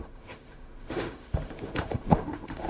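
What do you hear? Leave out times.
Cardboard trading-card boxes and foil card packs being handled with gloved hands as the boxes are emptied.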